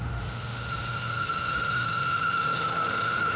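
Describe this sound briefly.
New York City Subway R179 train standing at the platform with a steady low hum.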